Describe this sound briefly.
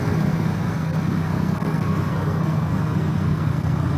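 Motorcycle engine running steadily at highway speed, heard from the rider's seat over a steady rush of road and wind noise.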